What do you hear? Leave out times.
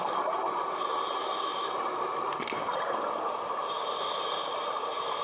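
Scuba diver breathing through a regulator, heard underwater.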